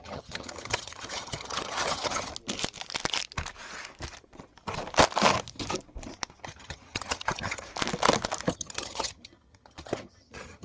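Crinkly plastic wrapping being torn and crumpled off a sealed box of basketball cards as it is opened, in irregular crackling bursts.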